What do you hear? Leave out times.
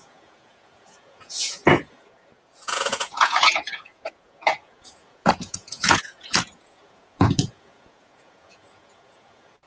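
Ribbon being handled and pulled into a bow.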